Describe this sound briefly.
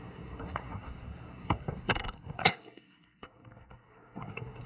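AR-15 rifle firing single shots at an irregular pace, about seven in all.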